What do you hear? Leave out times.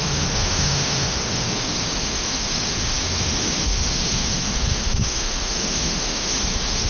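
Airbrush spraying paint onto a motorcycle fuel tank.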